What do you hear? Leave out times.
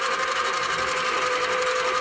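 Benchtop metal lathe running steadily while turning a metal part, its motor and drive giving a steady whine with two held tones.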